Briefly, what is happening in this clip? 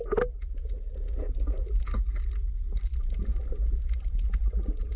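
Sea water heard from underwater: a muffled, steady low rumble with bubbling gurgles and scattered small clicks and knocks.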